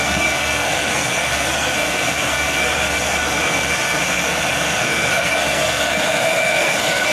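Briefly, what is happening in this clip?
A craft heat gun switched on and running steadily: a constant rush of blown air with a faint whine. It is drying crackle paint on a glass plate, and the heat makes the finish crack.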